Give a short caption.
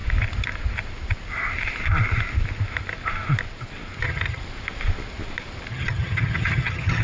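Movement through snow: uneven scraping and crunching, with wind buffeting the microphone in low rumbles.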